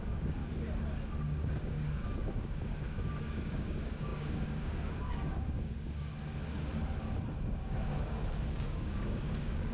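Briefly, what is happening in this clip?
Steady low machine rumble with people talking faintly behind it.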